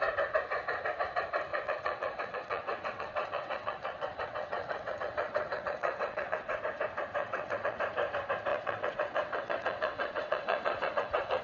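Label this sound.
model train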